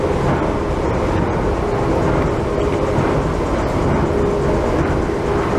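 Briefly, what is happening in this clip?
Escalator running: a steady mechanical rumble with a constant hum.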